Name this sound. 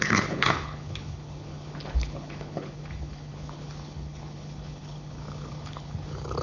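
cat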